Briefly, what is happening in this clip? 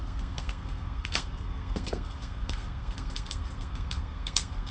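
Foil trading-card pack being handled and torn open: scattered crinkles and sharp clicks over a steady low hum.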